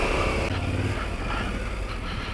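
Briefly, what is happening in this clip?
Yamaha Ténéré 700's 689 cc parallel-twin engine being ridden, its pitch rising and falling repeatedly as the throttle is opened and closed.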